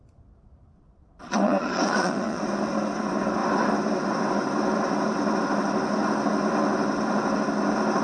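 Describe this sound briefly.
The Das Mikro TBS Mini sound module on an RC scale Ural 4320 truck, playing a simulated diesel truck engine through its small speakers.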